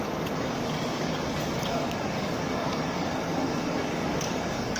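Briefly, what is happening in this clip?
Steady rushing background noise of a busy Korean barbecue restaurant, with a few light clicks of a metal spoon against a stainless steel bowl.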